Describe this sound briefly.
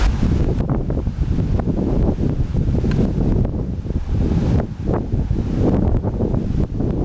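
Strong gusty wind buffeting the camera microphone with a loud, uneven low rumble.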